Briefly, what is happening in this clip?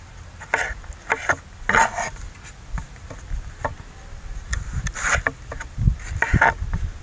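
Knife slicing tomatoes on a wooden cutting board: irregular sharp taps of the blade on the wood, with brief scraping cuts in between.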